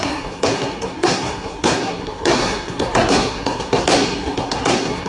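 Broomstick used as a flamenco cane, struck on a wooden floor in a steady beat of about one and a half strikes a second, some in quick pairs, each with a short ringing decay.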